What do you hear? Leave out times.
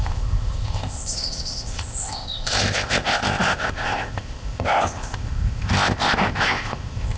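A kitchen knife cutting through a head of cabbage on a plastic cutting board.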